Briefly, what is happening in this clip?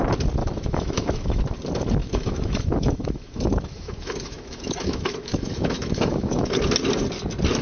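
A pony's hooves clip-clopping as it pulls a two-wheeled cart, with the cart's frame and wheels rattling and knocking over uneven ground.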